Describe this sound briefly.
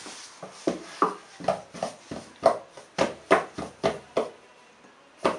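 Two kittens wrestling inside a cardboard box: a quick, irregular run of thumps and scratches as their paws and bodies hit the cardboard.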